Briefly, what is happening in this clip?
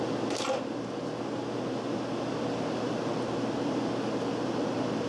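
Steady fan-like whirring in the background.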